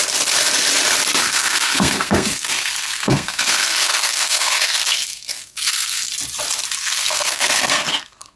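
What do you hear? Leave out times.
Clear plastic shrink-wrap film crinkling as it is torn and peeled off a plastic component box: a short stretch.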